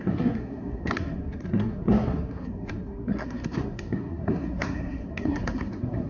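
Distant fireworks going off: a string of irregular sharp bangs and pops over a steady low background noise.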